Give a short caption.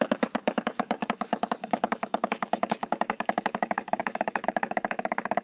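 Wooden drumsticks striking a rubber drum practice pad in a steady stream of fast strokes.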